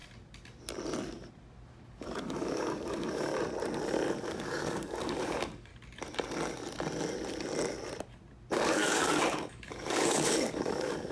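Chassis of a vintage Playart 0-4-0 model locomotive running on the track, its motor and freshly greased metal running gear giving a mechanical whir and rattle. The sound fades and returns as the chassis goes round, and is louder twice near the end.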